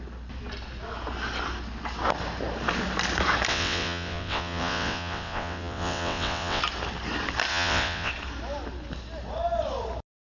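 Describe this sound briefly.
Ice hockey skates carving and scraping on rink ice, with sharp clacks of sticks and puck throughout, heard from inside the net over a steady low hum.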